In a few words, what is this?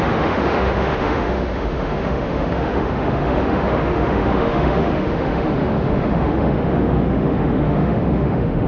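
rocket engine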